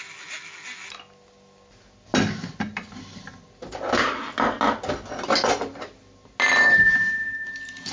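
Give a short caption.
Hand-cranked wooden box coffee grinder grinding beans steadily.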